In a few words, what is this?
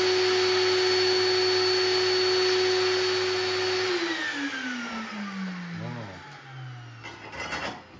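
vacuum cleaner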